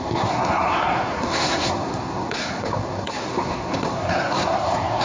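A few sharp knocks, the two loudest about a second apart near the middle, with fainter clicks around them.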